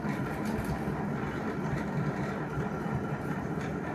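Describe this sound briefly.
Hand-cranked honey extractor being turned steadily. Its crank gears whir and rattle with many small clicks as the frame basket spins the honey out inside the metal drum.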